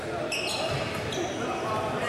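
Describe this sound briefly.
Basketball game in a large gym: a ball bouncing on the hardwood floor amid the talk of players and spectators, echoing in the hall.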